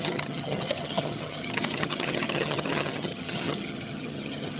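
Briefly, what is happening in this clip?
A 48 SPL outboard motor running steadily at low speed, mixed with wind and sea noise.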